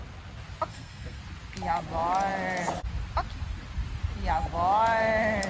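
Two drawn-out animal calls, each about a second long, rising and then falling in pitch, a few seconds apart.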